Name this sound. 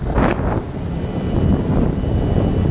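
wind noise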